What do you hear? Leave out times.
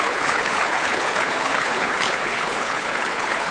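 Concert audience applauding steadily, a dense patter of many hands clapping.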